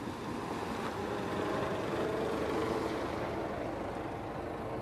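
Toyota Hilux pickup truck driving through a shallow stream ford, its engine running and its tyres splashing through the water, growing louder and then easing off slightly as it moves away.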